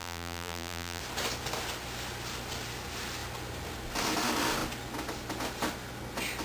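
Steady low electrical hum and hiss, with a brief rustling noise a little past three and a half seconds in and a couple of fainter ones before and after.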